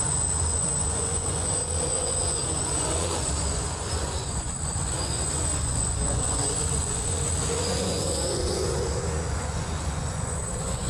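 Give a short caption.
Small electric AeroSky quadcopters buzzing in flight, their motors and propellers making a steady insect-like whine that wavers in pitch as the throttle changes.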